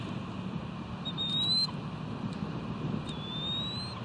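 A bird's thin, high whistle, rising slightly in pitch, given twice about two seconds apart, over a steady background rush.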